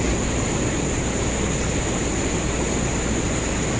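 Steady rushing of a fast-flowing shallow river over stones, with a constant high-pitched insect drone above it.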